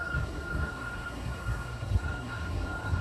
Soundscapes > Urban
electric leaf blower in quad
leaf-blower, electric, general-noise, background-noise